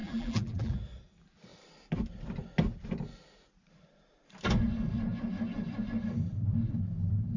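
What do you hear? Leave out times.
Starter motor cranking the cold engine of a 1978 GM square-body farm truck in several bursts without it catching.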